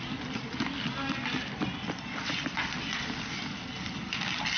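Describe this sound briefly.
Street roller hockey on asphalt.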